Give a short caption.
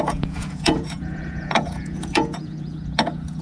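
Steel wrench clinking on a hydraulic fitting nut: a dozen or so sharp, irregular metal clicks as the nut is turned a little at a time and the wrench is set back on, over a steady low hum.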